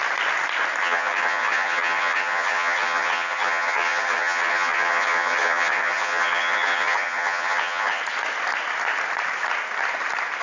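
Audience clapping steadily, with sharp claps standing out at an even pace of about three a second.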